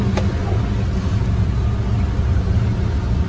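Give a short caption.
Steady low engine rumble, with a few faint clicks.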